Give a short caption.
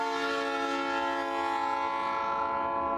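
Diesel locomotive air horn sounding a long, multi-note chord.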